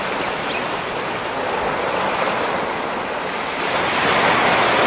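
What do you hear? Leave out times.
Ocean surf: waves breaking and washing back.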